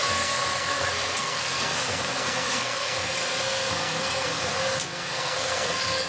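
Convection oven's fan running with the oven door open: a loud, steady rush of air with a faint hum in it, briefly dipping a little past four and a half seconds in, and a few faint clicks.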